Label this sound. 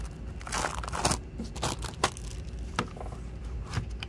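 shrink-wrap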